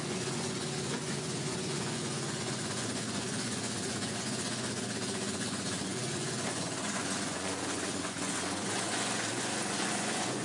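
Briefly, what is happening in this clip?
1969 Camaro's big-block V8 with aftermarket fuel injection idling steadily with the hood open, while its injection system is being tuned with a handheld unit wired into the engine.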